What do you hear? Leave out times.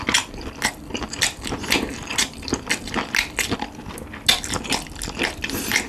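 Close-miked chewing of cooked webfoot octopus.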